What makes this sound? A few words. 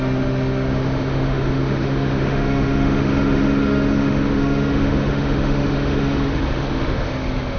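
motorcycle engine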